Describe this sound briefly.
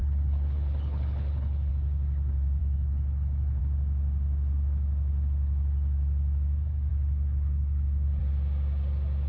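Heavy diesel engine of earthmoving machinery running steadily with a deep drone.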